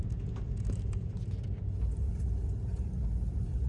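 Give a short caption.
Cabin rumble of an Airbus A330-200 on its takeoff roll: the Rolls-Royce Trent 700 engines at takeoff power and the landing gear rolling over the runway, a loud steady low rumble growing slightly louder.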